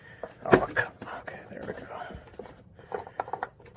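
An oil filler cap being twisted and pulled off a 5.7 HEMI engine: a few sharp plastic clicks about a second in, then lighter clicks and rubbing near the end.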